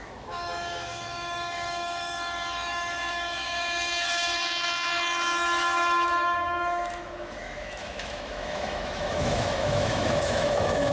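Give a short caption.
Indian Railways electric-locomotive-hauled passenger trains: a steady rumble swells as a train runs in.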